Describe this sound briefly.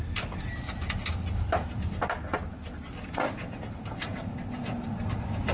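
Socket ratchet wrench clicking in quick runs as a bolt on the bay door's strut bracket is tightened.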